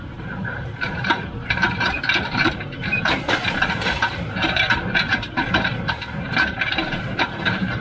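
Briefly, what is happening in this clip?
John Deere 348 square baler with a #42 pan kicker working in the field: a continuous mechanical clatter and rattle of the baler's moving parts, over the tractor's engine.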